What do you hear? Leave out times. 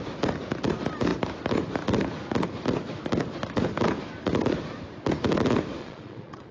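Fireworks display.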